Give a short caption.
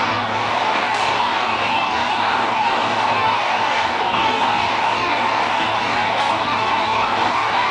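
Diesel train engines running steadily. Early on.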